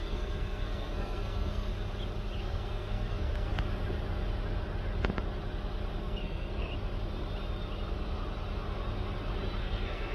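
Steady distant rumble of a Boeing 787 Dreamliner's twin jet engines as the airliner moves along the ground, with two faint clicks about three and a half and five seconds in.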